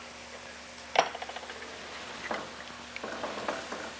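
Kitchen handling noise: a sharp knock about a second in, then lighter taps, clinks and a short rattle as spice jars and utensils are picked up and set down, over a faint steady sizzle from a pan.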